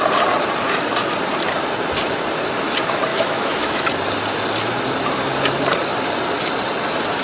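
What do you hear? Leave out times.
Shallow stream running steadily over stones.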